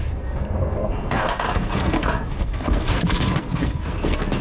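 Rummaging through rubbish in a dumpster: cans and glass bottles clinking and knocking together, with stretches of rustling.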